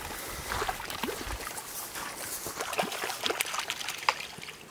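A hooked trout splashing at the surface of shallow water as it is drawn to the landing net: a run of small, irregular splashes.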